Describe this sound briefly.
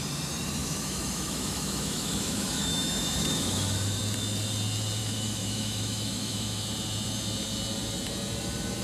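Jet airliner engines heard from inside the cabin: a steady low hum.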